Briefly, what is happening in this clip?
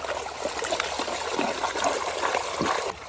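Running water trickling and splashing.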